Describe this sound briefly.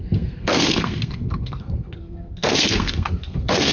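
AR-15 rifle firing single semi-automatic shots.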